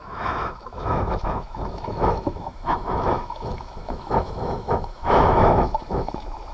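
Kayak paddle strokes dipping and pulling through the water, with water splashing and gurgling against the plastic hull, coming in uneven swells about once a second; the biggest is about five seconds in.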